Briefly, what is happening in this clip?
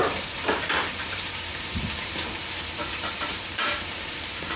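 Diced pancetta sizzling in a skillet, a steady frying hiss, with scattered sharp clinks and knocks from a utensil stirring pasta in a pot.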